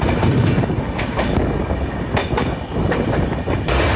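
Passenger train running on the rails, heard from on board: a loud, steady wheel-on-rail rumble with irregular sharp clicks as the wheels cross rail joints, and a faint high squeal from the wheels.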